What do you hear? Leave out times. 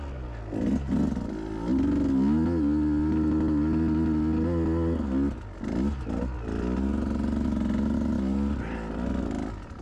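Two-stroke dirt bike engine revving as it is ridden, the pitch rising and falling with the throttle.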